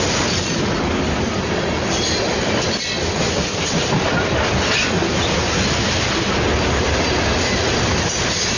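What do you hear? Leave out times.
Loaded coke hopper cars of a freight train rolling past: a steady rumble and clatter of steel wheels on the rails.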